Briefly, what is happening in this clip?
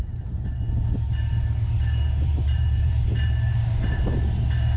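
A freight train going by, hauled by a diesel locomotive.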